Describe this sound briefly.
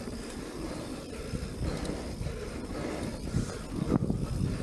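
Mountain bike rolling down a dirt singletrack: steady tyre noise on packed dirt, with irregular rattles and knocks from the bike over bumps.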